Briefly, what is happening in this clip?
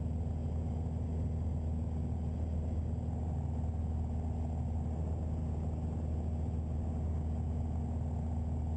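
Steady engine and propeller drone of a Piper PA-28-181 Archer's four-cylinder Lycoming O-360 in cruise flight, heard inside the cabin. It holds at an even, unchanging level.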